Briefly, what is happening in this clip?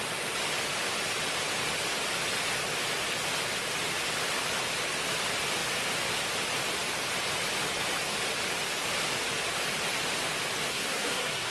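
River water rushing over a low stone weir in a steady, loud wash of white water.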